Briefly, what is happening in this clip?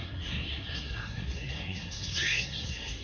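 A flock of caged cockatiels chirping and chattering without a break, with many short rising whistles, over a low steady rumble.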